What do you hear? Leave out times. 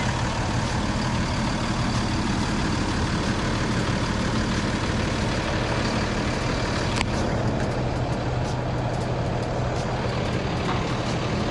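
An engine idling steadily, its speed holding constant throughout.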